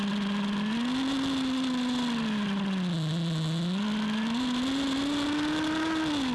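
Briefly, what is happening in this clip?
Nitro RC buggy's small glow-fuel engine, close up on the car.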